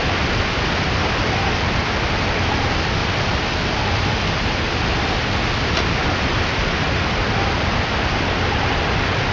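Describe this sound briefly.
A steady, even rushing hiss with no rhythm, pitch or change in level.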